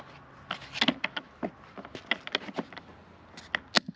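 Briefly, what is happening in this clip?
Irregular clicks, knocks and light clatter of small electrical test tools and their plastic case being handled.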